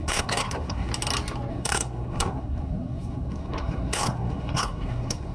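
Ratchet wrench clicking in short, irregular bursts of strokes as it turns a fitting on a transmission lift.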